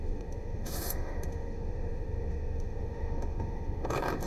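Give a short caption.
A handful of light, separate clicks and clinks of small metal parts and hand tools being handled during 3D printer assembly.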